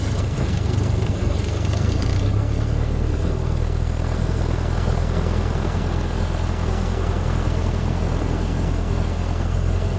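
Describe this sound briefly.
Light aircraft's piston engine and propeller running at take-off power, a loud steady drone heard from inside the cabin, through the take-off run on lake ice and the climb-out.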